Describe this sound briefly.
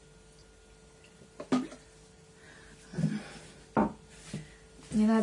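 Objects being handled and set down on a table: three sharp knocks, each on its own, with softer handling and rubbing noise between them, over a faint steady hum.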